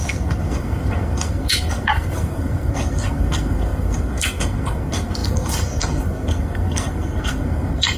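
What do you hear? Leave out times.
Close-up eating sounds: a person chewing mouthfuls of dry stir-fried instant noodles and raw leafy greens.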